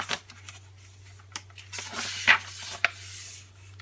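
A picture book's page being turned by hand: a few light taps, then a soft papery rustle with a sharper flick about two and a half seconds in. A low steady hum runs underneath.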